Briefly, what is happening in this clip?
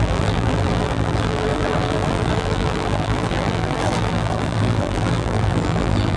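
Steady outdoor ambience: a low, even rumble of distant road traffic.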